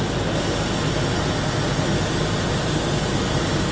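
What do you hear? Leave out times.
Steady whooshing machine noise with a low hum underneath, unchanging and with no distinct events.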